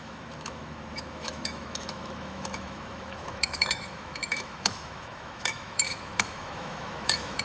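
Wrenches clinking and clicking against the metal hose fittings of a SeaStar hydraulic steering helm as the fittings are tightened. The sharp metallic clinks come in scattered clusters, mostly in the second half.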